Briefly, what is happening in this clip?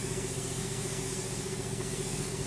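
Passenger canal boat's engine running steadily at an even pitch, heard from inside the boat's covered cabin.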